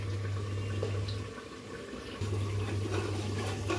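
Spice masala bubbling and sizzling in oil in a pressure cooker as it fries, a steady watery crackle over a low steady hum that drops out for about a second midway.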